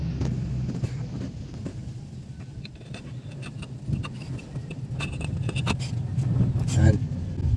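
Metal clinks and taps from handling bolts and a water pump at a car engine, coming more often in the second half, over a steady low rumble.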